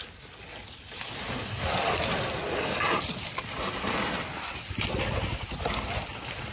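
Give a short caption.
Elephants stripping and chewing bark from a felled marula trunk: irregular crunching, rustling and snapping, with a few sharp cracks.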